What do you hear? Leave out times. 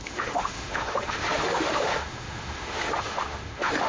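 Water splashing and trickling at the shoreline.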